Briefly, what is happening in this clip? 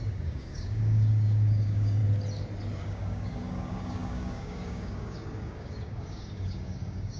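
Outdoor ambience of birds chirping over and over.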